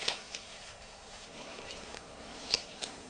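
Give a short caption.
Leaves being stripped by hand from chrysanthemum stems: faint, scattered tearing and rustling with occasional small snaps.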